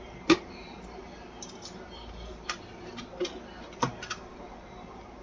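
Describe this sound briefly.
Scattered sharp clicks and knocks of a cow-shaped coin bank being unlocked and handled as it is opened.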